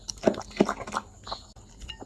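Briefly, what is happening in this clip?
Dog eating hand-fed food close to the microphone, with a steady run of irregular crunching bites, chewing and mouth sounds.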